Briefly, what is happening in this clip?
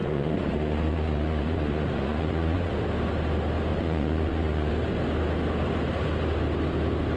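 Cessna 152's four-cylinder Lycoming engine and propeller droning in the cockpit.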